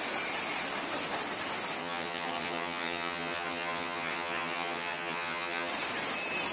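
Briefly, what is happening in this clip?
Steady heavy downpour on corrugated metal roofs and the ground, with runoff pouring off the roof edge in a stream.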